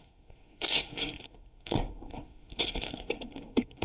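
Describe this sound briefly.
Plastic LEGO bricks and Technic parts being pressed and snapped together on a baseplate: an irregular run of small clicks and taps.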